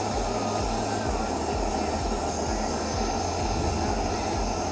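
Jeweller's hand-held torch flame burning with a steady rushing noise at full heat, melting pure silver grains in a clay crucible.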